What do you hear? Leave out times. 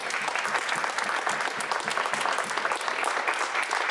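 An audience applauding steadily, many pairs of hands clapping at once.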